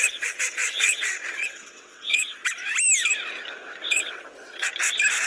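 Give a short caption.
Birds calling: many repeated whistled calls, several rising and falling in pitch, coming in dense bursts with short gaps between them.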